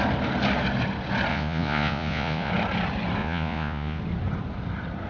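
Twin Bristol Mercury radial engines of a Bristol Blenheim Mk I in flight, a steady propeller drone that gets gradually fainter near the end as the aircraft moves away.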